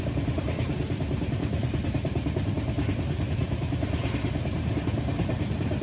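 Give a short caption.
Running noise of a moving train heard from a carriage window: a steady, loud low rumble of wheels on the rails.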